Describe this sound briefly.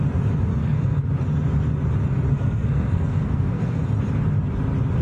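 A car driving along the road: a steady, loud, low rumble of tyre and engine noise.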